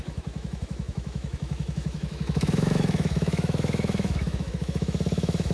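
Motorcycle engine running with a loud, steady exhaust beat as the bike is ridden; it gets noticeably louder about two seconds in.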